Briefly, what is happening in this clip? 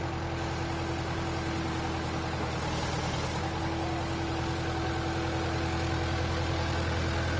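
Bulldozer's diesel engine running loud and steady with a deep drone.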